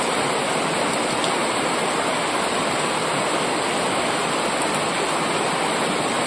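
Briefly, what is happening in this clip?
Rain falling steadily on trees, shrubs and lawn, an even hiss.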